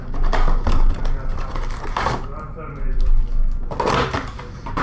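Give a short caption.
A hockey card blaster box and its packs being opened by hand: bursts of crinkling and tearing packaging.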